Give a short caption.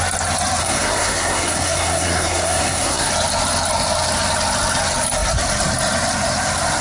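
Water trickling steadily in a fish grading vat.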